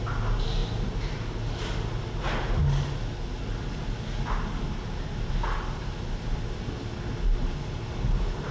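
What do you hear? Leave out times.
Gondola lift station machinery: a steady low rumble, with scattered sharp clicks and clanks as the cabins move along the station track.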